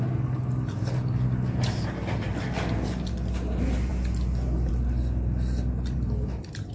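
Two people chewing and smacking their lips while eating vegetable momos, with small clicks of mouths and fingers. A steady low hum runs underneath and partly drops away near the end.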